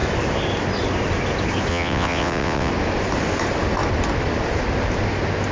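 Steady wind and sea-surf noise at a rocky coast, with a few faint high ticks and short chirps in the first half.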